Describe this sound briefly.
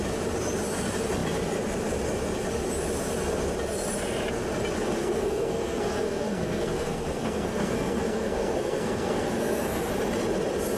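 Norfolk Southern freight train's cars rolling steadily past at a grade crossing, the steel wheels rumbling on the rails without a break.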